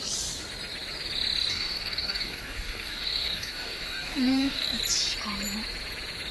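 Insects trilling outdoors: a high, pulsed chirring that comes and goes every second or two. Two short low-pitched calls sound about a second apart near the middle.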